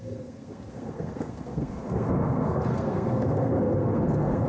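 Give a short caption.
Thunder rumbling over rain.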